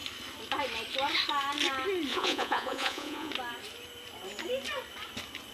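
People talking, children's voices among them, with voices overlapping through the stretch.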